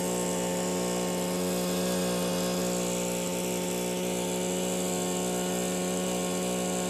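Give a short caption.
Mitsubishi TL26 26cc two-stroke brush cutter engine held at high revs with a steady buzz.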